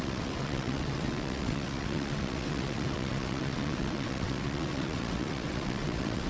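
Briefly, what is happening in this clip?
Small mountain cascade rushing over rocks close by: a steady, loud rush of water.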